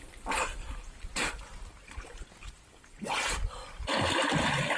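Muddy pond water splashing and sloshing in short bursts as a man moves through it, with a louder, longer stretch of splashing near the end.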